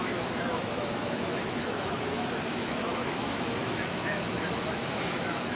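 Steady rushing noise of running industrial finishing machinery and air extraction, with a thin steady high whine, and faint voices in the background.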